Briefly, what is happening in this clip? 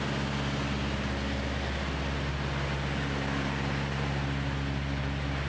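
A steady low mechanical hum over a haze of street noise, unchanging in level throughout.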